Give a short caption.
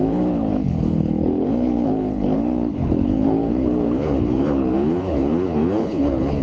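Yamaha WR250F four-stroke single-cylinder dirt-bike engine ridden hard, revving up and down without a break.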